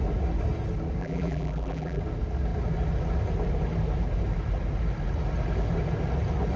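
Loud, steady low rumble from the light-and-sound show's soundtrack over loudspeakers, between lines of narration.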